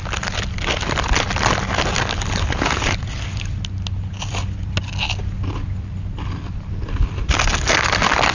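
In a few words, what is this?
handling noise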